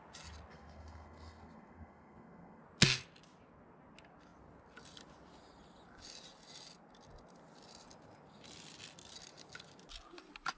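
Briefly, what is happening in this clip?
Daisy Buck 105 lever-action BB rifle being cocked and handled: a series of sharp metallic clicks and snaps from its lever and action.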